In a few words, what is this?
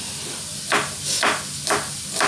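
knife chopping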